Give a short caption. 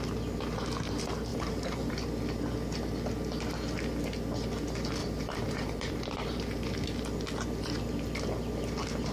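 A pug–chihuahua mix (chug) wolfing down dry kibble off a hard floor: a fast, irregular run of crunches and clicks as it bites and chews the pieces.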